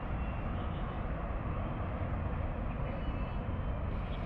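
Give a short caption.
Steady hiss and rumble of distant expressway traffic heard from high above the road, with short faint high tones now and then.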